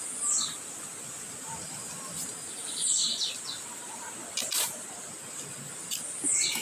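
A bird calls three times, short notes falling in pitch about three seconds apart, over a faint steady high hiss. About midway come a few sharp clicks, the loudest sounds, from green bamboo poles being handled and worked.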